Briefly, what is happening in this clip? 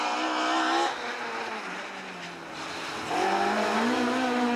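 Rally car engine revving hard on snow, its pitch climbing and dropping again and again as the car is driven and the wheels spin.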